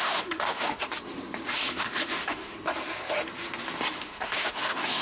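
Waxed canvas roll pouch being untied and unrolled by hand: the stiff canvas rustles and crackles in short, irregular scrapes, with the cord tie sliding free.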